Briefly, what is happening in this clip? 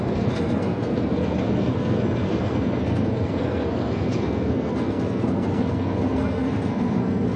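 Ride-on miniature train running along its track, heard from aboard its caboose: a steady, loud running noise with the clicking of wheels on the rails throughout.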